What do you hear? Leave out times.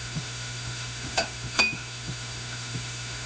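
Minced small onions frying in annatto oil in a small enamel saucepan: a steady sizzle, with irregular light taps and scrapes as wooden chopsticks stir them against the pan.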